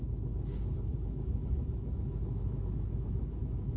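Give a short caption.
Low steady rumble of a city bus's engine and running gear heard from inside the passenger cabin, with a few faint rattles and clicks now and then.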